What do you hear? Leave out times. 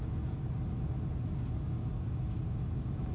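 Steady cabin roar of a Boeing 747-400 airliner descending on approach, engine and airflow noise heard from a window seat over the wing, with a few faint ticks.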